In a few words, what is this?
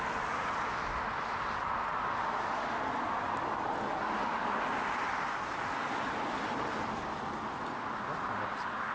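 jet aircraft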